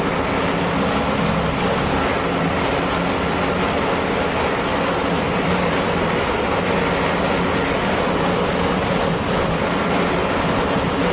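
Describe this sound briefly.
Ursus tractor's diesel engine running steadily as the tractor drives across a field, heard from inside the cab.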